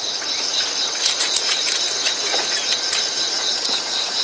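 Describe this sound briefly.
Insects trilling steadily in dense, high-pitched pulsing chorus.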